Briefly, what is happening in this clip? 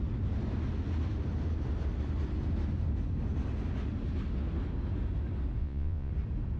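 Freight cars of a mixed freight train (tank cars, boxcars and covered hoppers) rolling past close by: a steady, loud rumble of steel wheels on rail, with scattered clicks.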